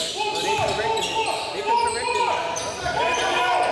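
Basketball sneakers squeaking again and again on a hardwood gym floor, with a ball bouncing, in a large echoing gym.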